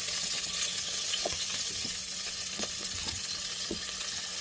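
Chicken thighs sizzling in a hot air-fryer basket as they are turned over with tongs, with a few sharp clicks of the tongs against the basket.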